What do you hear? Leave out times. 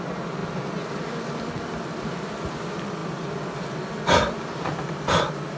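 Asian honey bees (Apis cerana) massed on their comb, buzzing with a steady low hum.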